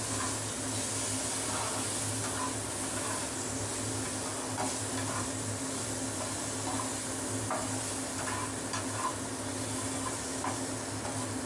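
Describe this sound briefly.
Sliced onions hitting hot mustard oil in a kadai.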